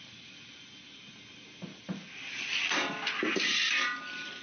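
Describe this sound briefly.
Plastic toy parts of a homemade Rube Goldberg machine running.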